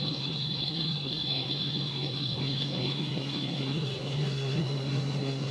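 Helicopter cabin noise in cruise flight: steady engine and rotor noise with a constant low hum and a steady high-pitched whine.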